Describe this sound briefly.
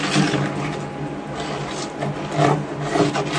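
Crushed chalk powder and water being mixed by hand into a wet paste in a plastic bowl: irregular rubbing, scraping strokes.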